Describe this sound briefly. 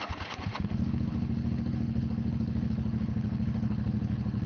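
A 2008 Suzuki V-Strom 650's V-twin, fitted with a Delkevic exhaust, is started.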